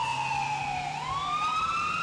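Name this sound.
ambulance siren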